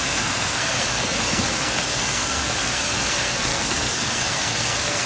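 Steady, even rushing hiss with no breaks or events.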